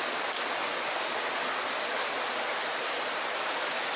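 Steady rush of running water in a creek, an even hiss that does not change, with one faint click about half a second in.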